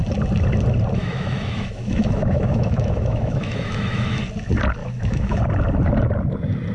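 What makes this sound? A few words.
scuba regulator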